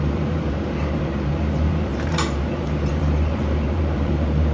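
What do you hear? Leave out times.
Steady low mechanical hum.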